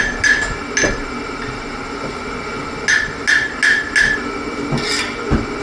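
Hand hammer striking a red-hot steel lock shackle over the horn of an anvil, shaping its bend, each blow ringing. Four blows, a pause of about two seconds, four more, and a softer knock near the end.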